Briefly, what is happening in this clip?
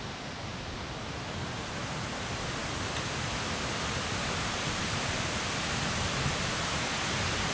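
Motorcycle engine idling with an even low pulse.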